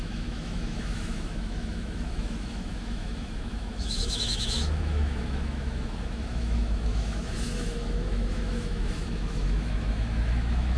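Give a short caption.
Steady low outdoor rumble.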